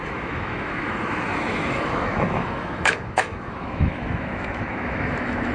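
Road traffic passing on a busy street, a steady rush that builds slowly. Two sharp clicks come a little past the middle, a third of a second apart, with a low thump just after.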